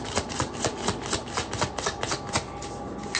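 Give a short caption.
A tarot deck being shuffled by hand.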